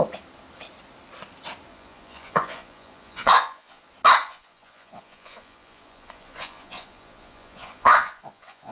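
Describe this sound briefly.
Shih Tzu puppy giving short, sharp barks and yips at irregular intervals.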